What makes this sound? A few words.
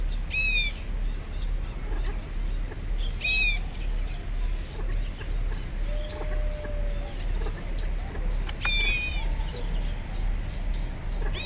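bird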